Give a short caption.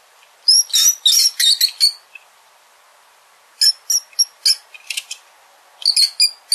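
Small rodent squeaking: clusters of short, high-pitched squeaks in quick runs, separated by pauses.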